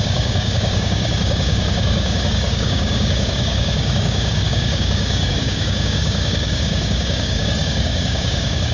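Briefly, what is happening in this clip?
A steady chorus of cicadas calling at night, made up of several unbroken high-pitched tones.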